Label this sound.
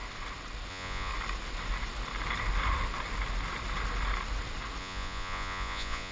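skis on snow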